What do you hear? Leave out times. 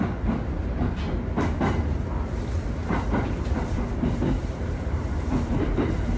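Inside a running electric commuter train car: a steady low rumble of the car under way, with irregularly spaced clacks of the wheels passing over the rails.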